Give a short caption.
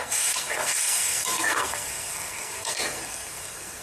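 Metal ladle stirring and scraping in a steel wok.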